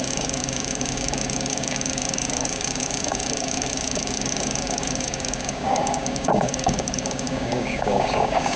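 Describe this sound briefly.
Small outboard motor running steadily at low trolling speed, with several sharp knocks and clunks on the aluminium boat.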